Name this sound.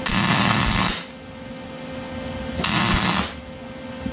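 welder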